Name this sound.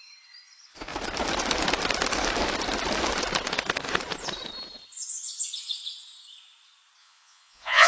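wild turkey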